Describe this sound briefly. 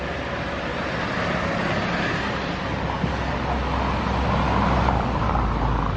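Street traffic.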